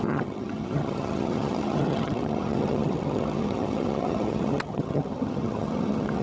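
Steady hum of barn ventilation fans with a faint murmur of voices, and a single sharp click about four and a half seconds in.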